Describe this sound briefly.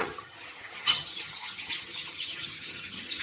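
Bathroom washbasin tap running in a thin stream into the ceramic basin, with a golden retriever lapping water from the stream.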